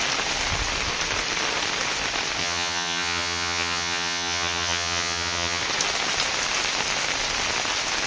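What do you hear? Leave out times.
Heavy rain falling steadily: a continuous hiss of the downpour, dotted with the ticks of individual drops striking close by.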